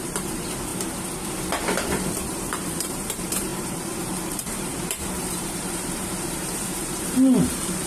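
Chicken binagoongan sizzling in a steel pan over a gas flame while metal utensils stir it, knocking and scraping against the pan a few times. Near the end the cook gives a short, falling "hmm" on tasting it.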